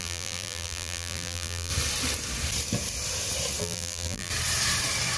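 Tomato, onion and pepper sauce sizzling steadily in an aluminium pot while a wooden spoon stirs it.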